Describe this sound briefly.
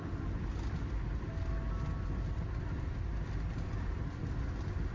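Car driving at motorway speed: a steady low rumble of tyre and engine noise, heard from inside the cabin.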